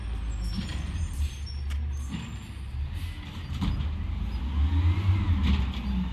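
Garbage truck working down the street: a steady low engine rumble with a few clicks and knocks, and a whine that rises and falls about four and a half to five and a half seconds in.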